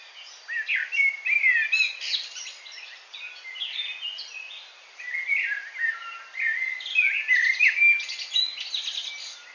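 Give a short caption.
Small birds singing and chirping.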